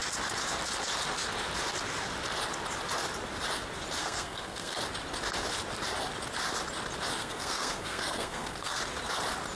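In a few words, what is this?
footsteps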